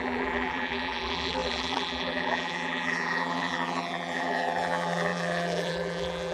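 DLE 85cc two-stroke gas engine and propeller of a 1:3 scale Fokker D.VII RC biplane in flight, a steady drone. Its pitch rises a little and then falls as the plane passes, and it fades slightly near the end.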